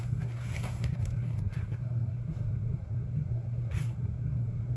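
Soft paper rustling and light clicks as sticker sheets in a sticker book are handled, a few in the first two seconds and one short rustle about four seconds in, over a steady low hum.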